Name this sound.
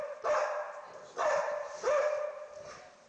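dog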